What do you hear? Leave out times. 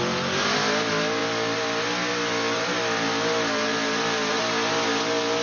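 Chevrolet Silverado pulling truck's small-block V8 revs up and runs at full throttle, its pitch wavering as it drags the sled.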